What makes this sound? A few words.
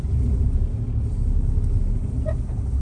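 car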